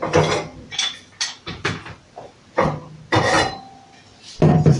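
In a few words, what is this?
pneumatic press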